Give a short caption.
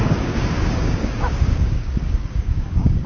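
Ocean surf breaking and washing up the beach, with wind buffeting the microphone.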